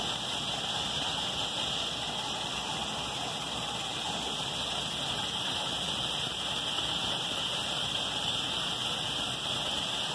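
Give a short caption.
A grain-cleaning machine running, its load of pale seeds moving and pouring over a mesh screen: a steady rushing noise, broken by two short dropouts in the latter half.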